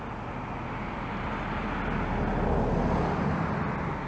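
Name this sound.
jet engine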